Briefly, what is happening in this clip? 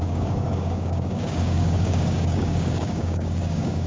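Passenger ferry's engines droning steadily.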